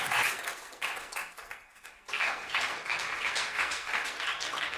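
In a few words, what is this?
applause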